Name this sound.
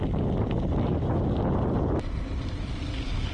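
wind noise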